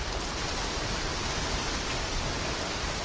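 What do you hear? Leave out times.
Steady heavy rain falling, an even hiss that does not let up.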